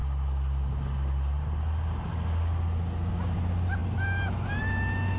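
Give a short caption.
A motorboat's engine runs steadily under way, with a constant low drone.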